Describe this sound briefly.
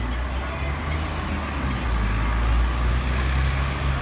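City street traffic.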